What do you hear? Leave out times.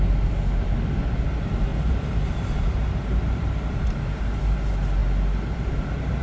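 Low, steady rumble of a vehicle engine heard from inside a car's cabin.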